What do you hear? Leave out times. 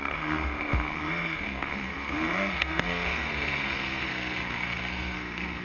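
Kawasaki KX250 motocross bike's engine revving hard and dropping back over and over as it is ridden around the track, the pitch climbing with each burst of throttle and falling at each shift or roll-off.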